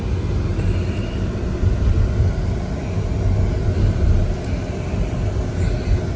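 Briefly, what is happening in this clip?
Low, steady rumble of road and tyre noise inside the cabin of a slowly moving Mercedes-Benz car.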